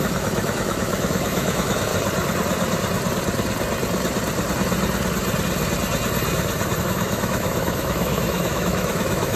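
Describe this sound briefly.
Kaman K-MAX helicopter, with intermeshing twin rotors, hovering with a load on a long line: steady rotor chop and engine noise.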